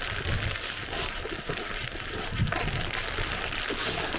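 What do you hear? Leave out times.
Icy rain ticking and crackling in a fine, steady patter on an umbrella, with footsteps crunching in snow.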